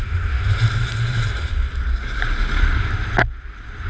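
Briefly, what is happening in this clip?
Wind buffeting a pole-mounted action camera's microphone as a snowboard slides and scrapes over the snow in a steady descent. The rumble and hiss let up briefly with a click late on.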